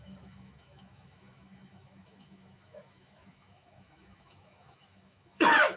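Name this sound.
cough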